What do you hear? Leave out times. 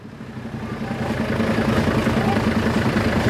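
Engine of a road tourist train driving by at low speed, a steady hum with a fast pulse.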